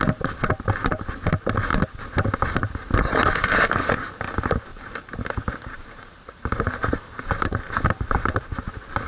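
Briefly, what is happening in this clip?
Rapid, irregular knocks and scuffs from a person walking with a hand-held or body-worn camera: footfalls on a concrete sidewalk mixed with the camera's handling rattle.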